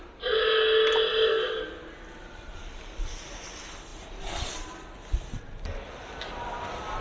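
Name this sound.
klaxon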